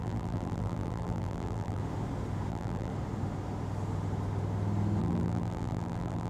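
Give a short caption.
Holden VZ Commodore SS V8 heard from inside the cabin. It starts near idle.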